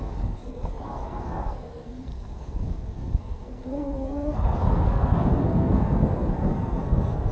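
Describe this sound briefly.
Wind buffeting the microphone of a camera in flight under a paraglider.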